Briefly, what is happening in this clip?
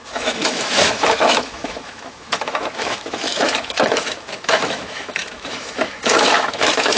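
An old television being broken apart by hand with a tool: irregular runs of knocks, cracks and clinks from its casing and parts.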